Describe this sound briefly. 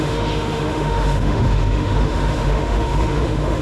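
Diesel engine of a Hyundai 210 crawler excavator running steadily, with birds chirping in the background.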